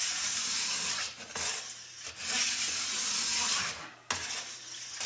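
A hand tool cutting away the plastic sidewall of a ski in long scraping strokes, three strokes of about a second and a half each with short pauses between.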